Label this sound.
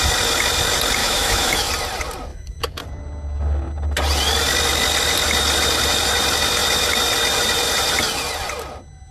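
car engine starter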